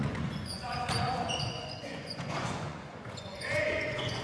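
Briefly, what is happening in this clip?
Live pickup-style basketball game in an echoing gym: the ball bouncing on the hardwood floor, sneakers squeaking in short high chirps, and players calling out across the court.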